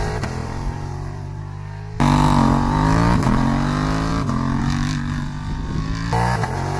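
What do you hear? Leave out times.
KTM Duke 890 R's parallel-twin engine accelerating away through the gears, its pitch rising and dropping at each upshift and fading as the bike rides off. Clips of the stock exhaust and an Austin Racing V3 Mini slip-on exhaust are cut together, so the sound changes abruptly several times.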